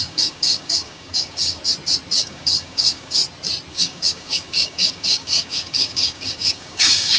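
A paintbrush working oil paint onto canvas in short, quick strokes: a rapid run of light scratching dabs, about four a second, with one longer, louder stroke near the end.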